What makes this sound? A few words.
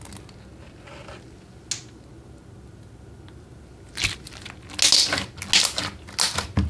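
slime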